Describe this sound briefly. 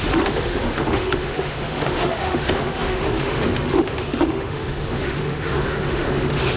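Strong wind buffeting the camera microphone in a steady low rumble, with scattered short clicks and knocks through it.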